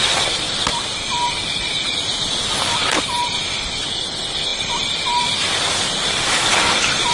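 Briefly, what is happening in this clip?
Night outdoor ambience: a steady high insect chirring with faint short chirps repeating irregularly. Scattered footsteps and rustles over it.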